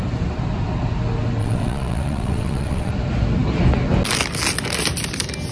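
Steady low rumble and hum of a moving vehicle heard from inside the cabin. About four seconds in it cuts off and gives way to a run of sharp clicks and rustling handling noise.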